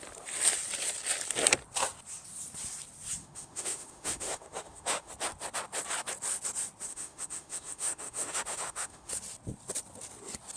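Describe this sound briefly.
Hands scraping and pushing loose garden soil back around a newly planted shrub: a steady run of short rustles and scrapes.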